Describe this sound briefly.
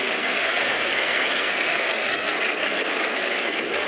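Rough surf breaking and washing onto the shore: a steady, loud rush of churning waves thick with plastic litter.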